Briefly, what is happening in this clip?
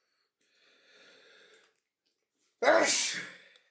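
A cat licking gravy off a plate, with a few faint, soft sounds.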